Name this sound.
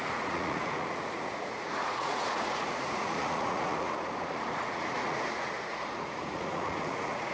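rushing noise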